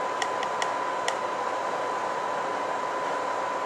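Steady fan-like hiss with a thin, steady high-pitched tone running through it. Three light clicks fall within the first second and a half as apple cubes are set down on a ceramic plate.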